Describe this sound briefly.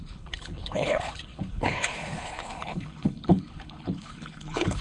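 A hooked bluegill being landed at a kayak: water splashing and sharp knocks against the hull.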